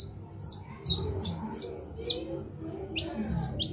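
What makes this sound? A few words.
chick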